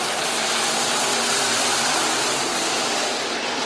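IMCA Sport Modified dirt-track race cars' V8 engines running at racing speed around the oval, a steady dense drone of several cars together.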